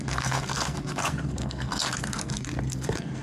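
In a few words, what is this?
wax pack wrapper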